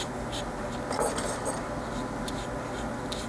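Small paintbrush stroking red paint onto a paper miniature baking pan: a quick, irregular run of faint scratchy brush strokes, with a soft tap about halfway through.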